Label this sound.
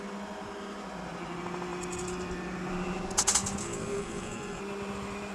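motor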